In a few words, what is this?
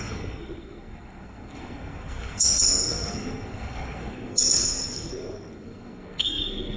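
goldfinch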